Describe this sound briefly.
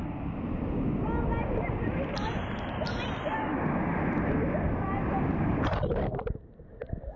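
Inner tube sliding down an enclosed waterslide: a steady rushing rumble of water and tube in the flume.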